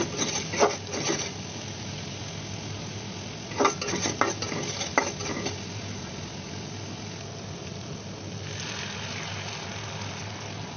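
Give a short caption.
A flat metal spatula scrapes and stirs spice paste around a metal wok, over a steady sizzle of frying oil.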